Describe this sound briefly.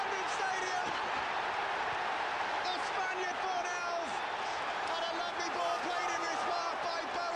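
Football stadium crowd cheering loudly and steadily: the home supporters celebrating a goal, many voices together.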